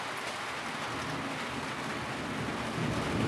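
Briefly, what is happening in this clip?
Steady, dense rain drumming on a roof, with water dripping from the eaves.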